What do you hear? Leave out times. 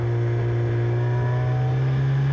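Tohatsu 25 outboard motor running.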